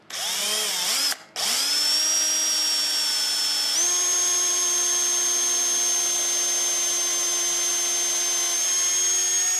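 Porter-Cable cordless drill boring a pilot hole into a wooden board. The motor whines up to speed, stops briefly after about a second, then starts again and runs steadily. Its pitch steps up about four seconds in, and it cuts off suddenly near the end.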